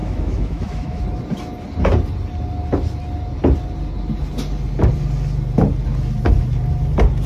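Footsteps thudding on the boarding step, vestibule floor and stairs of a TGV double-deck coach, about one step every 0.7 seconds from about two seconds in. A steady low hum sets in about halfway through as the walker gets inside the coach.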